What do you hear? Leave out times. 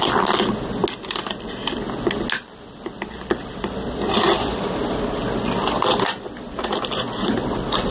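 Small hard-plastic parts of a hand-press dynamo flashlight being handled and pulled apart, making irregular clicks, taps and light rustling scrapes.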